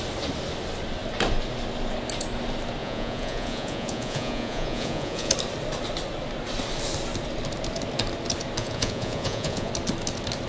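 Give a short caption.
Typing on a laptop keyboard: irregular runs of key clicks over a steady low hum.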